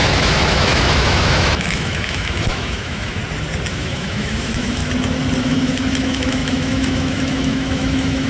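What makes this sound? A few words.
welding arc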